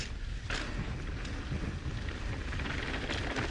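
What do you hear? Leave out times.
Mountain bike ridden fast down a dirt singletrack: heavy wind rumble buffeting the camera microphone over steady tyre-on-dirt noise, with scattered knocks and rattles as the bike hits bumps.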